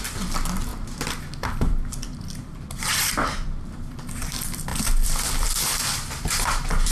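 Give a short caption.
Upper Deck hockey card pack wrappers being torn open and crinkled in repeated rustling bursts as the cards are pulled out and handled.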